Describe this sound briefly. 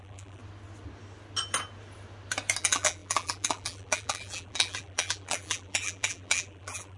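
Steel spoon scraping and knocking inside a stainless-steel mixer-grinder jar, scooping out almond paste.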